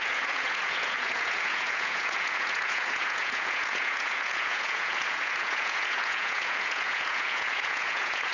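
Audience applauding steadily, a dense, even clapping with no break.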